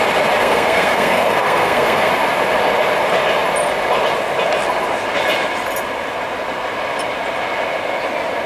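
Gitanjali Express passenger coaches rolling along the track and away, a steady rumble and rattle of wheels on rail that slowly fades, with a few sharp clicks over the rails around the middle.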